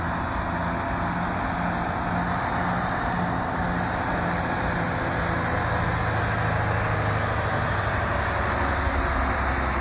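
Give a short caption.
Road traffic, with the low hum of heavy truck engines, rising and easing off as a truck drives past.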